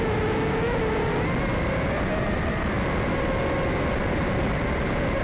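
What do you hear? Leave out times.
Brushless motors and propellers of a 5-inch FPV racing quadcopter whining.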